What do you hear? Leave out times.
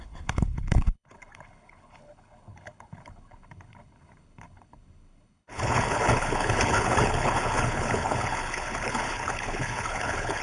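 Kayak on a river heard up close from the boat: water rushing past the hull and splashing, in stretches that start and stop abruptly.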